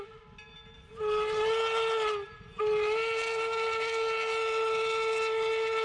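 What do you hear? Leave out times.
Wooden passenger coaches rolling past close by, their wheels clattering over the rail joints.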